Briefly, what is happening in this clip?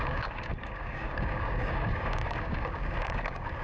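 Mountain bike ridden fast over a leaf-covered dirt trail: the knobby tyres crunch through dry leaves and dirt, with many small knocks and rattles from the bike, and wind on the microphone.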